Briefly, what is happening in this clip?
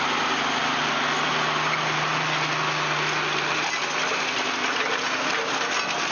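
New Holland TM120 and John Deere 6620 tractor diesel engines pulling reversible ploughs under load, with crackling of soil and stubble being turned over.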